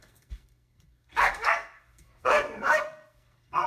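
A husky vocalising back at her owner: three loud barking yowls about a second apart, each a quick two-part outburst that slides in pitch. She is upset that he is leaving.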